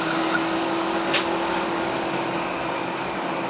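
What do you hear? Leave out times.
Bogdan trolleybus on the move, heard from inside: the electric drive's whine of steady and slowly gliding tones over tyre and road noise.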